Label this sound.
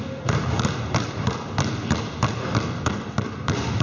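basketball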